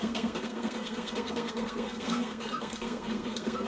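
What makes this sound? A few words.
drain snake machine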